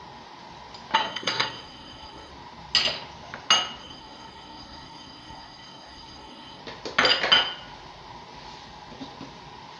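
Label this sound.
dishes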